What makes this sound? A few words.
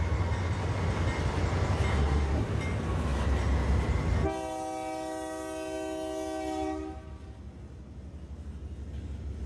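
freight train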